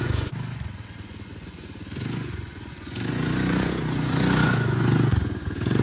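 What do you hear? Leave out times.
Predator 212cc single-cylinder four-stroke engine with a Stage 2 kit, running on a small ATV.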